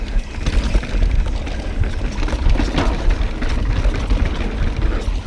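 Mountain bike riding over a rough, rocky dirt trail: wind buffeting the camera's microphone in a steady low rumble, with tyre noise and frequent rattles and clicks from the bike over the bumps.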